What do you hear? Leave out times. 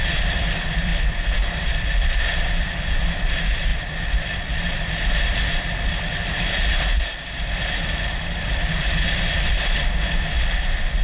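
Mountain bike rolling fast on a dirt singletrack: wind rushing over the camera's microphone with a low rumble, and a steady high whirring from the moving bike.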